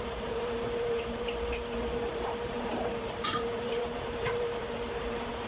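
Stovetop cooking: a curry simmering and oil sizzling in a frying pan, over a steady hum and hiss. A single light click about three seconds in.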